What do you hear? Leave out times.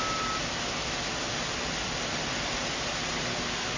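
Heavy diesel road machinery, the CAT cold-in-place recycling milling machine and the paver, running steadily.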